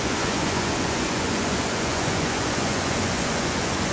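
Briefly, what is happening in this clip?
The Aare river rushing fast through a narrow rock gorge: a steady, even noise of turbulent white water that does not change.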